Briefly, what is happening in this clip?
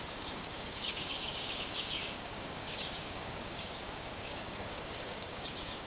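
Woodland songbirds singing.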